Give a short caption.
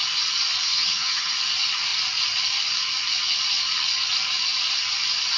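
Recorded frying sizzle played from a toy mini frying pan's tiny built-in speaker: a steady, thin hiss with no low end.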